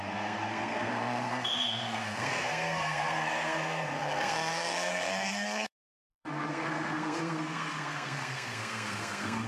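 Rally car engines revving hard, pitch climbing and dropping through gear changes and braking, as cars run a tight chicane on a wet tarmac stage. The sound cuts out for about half a second around five and a half seconds in, then another car's engine comes back revving.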